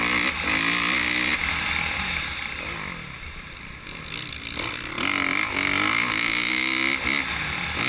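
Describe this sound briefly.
Motocross dirt bike engine revving up hard and falling off again and again as it is ridden around a dirt track, with several quieter spells where the throttle is closed, and a couple of short knocks.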